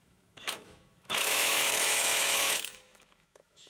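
Cordless impact wrench hammering: a short burst about a second in, then a longer run of about a second and a half.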